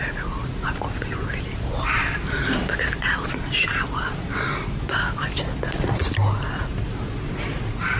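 A woman whispering close to the microphone, with a few sharp clicks about five and a half seconds in.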